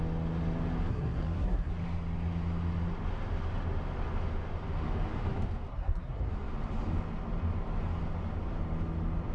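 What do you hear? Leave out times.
BMW Z4 35is's twin-turbo straight-six engine heard from inside the cabin while driving.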